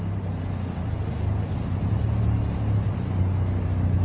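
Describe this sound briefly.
Car engines running at low speed: a steady low hum whose pitch shifts a little as the vehicles move slowly.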